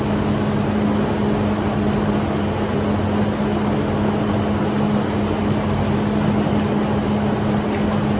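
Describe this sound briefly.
Steady mechanical hum with a constant low tone, with a few faint taps or scuffs.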